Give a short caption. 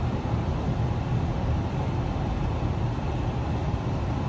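Steady road noise heard inside a car cruising on a highway: a constant low rumble of tyres and engine, unchanging throughout.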